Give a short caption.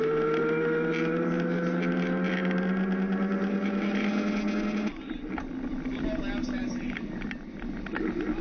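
Electric drive motor of a small Power Racing Series kart whining as it laps, heard from on board.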